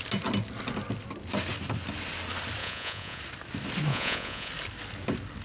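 Scattered clicks and light knocks of a hand tool working on metal fittings under a van by its fuel tank, a few sharp ones near the start and near the end, over a steady hiss.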